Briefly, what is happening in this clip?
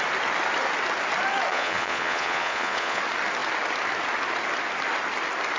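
A large congregation applauding, with a few short shouts and cheers over the clapping.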